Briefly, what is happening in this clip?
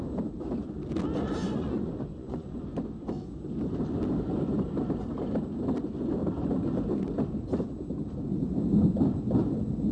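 Cavan and Leitrim narrow-gauge 4-4-0 tank steam locomotive No. 4 working a short mixed train past at low speed: a steady rough chuffing and clatter with many sharp knocks from the wagons and track.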